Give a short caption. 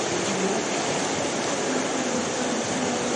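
Whitewater rapids of an artificial canoe slalom course: loud, steady rushing of churning water.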